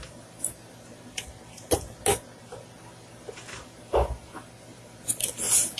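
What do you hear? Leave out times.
Multimeter test probes clicking and scraping against components and solder joints on a TV power-supply board during a diode check, with the lead wires being handled.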